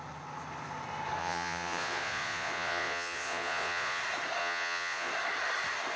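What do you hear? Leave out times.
Long Island Rail Road train of bilevel passenger coaches passing through the station on the near track.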